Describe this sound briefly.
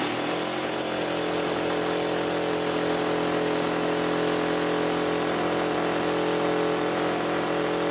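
Electric concrete drill boring into a concrete slab floor with a masonry bit.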